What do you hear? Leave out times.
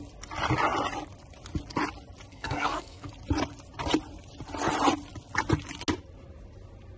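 Unsanded grout being mixed by hand in a bucket.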